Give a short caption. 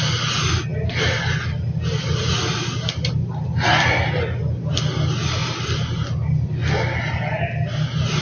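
A man breathing hard through a set of squats.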